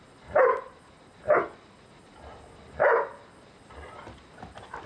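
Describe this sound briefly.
Briard dogs barking in play: a string of over a dozen short, sharp barks at irregular intervals, some coming in quick pairs.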